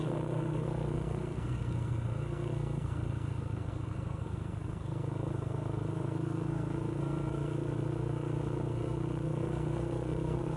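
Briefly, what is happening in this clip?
Motorcycle engine running steadily as the bike is ridden.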